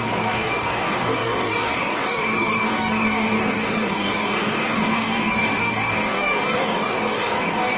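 Kirby upright vacuum cleaner running steadily while pushed over carpet: a constant rush of air with a steady high whine from the motor.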